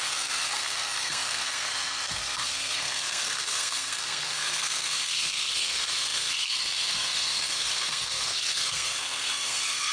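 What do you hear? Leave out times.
Chicken frying in a pan, sizzling steadily.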